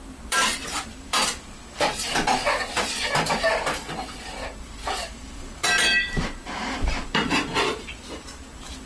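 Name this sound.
dishes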